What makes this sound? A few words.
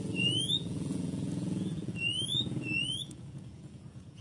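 flycatcher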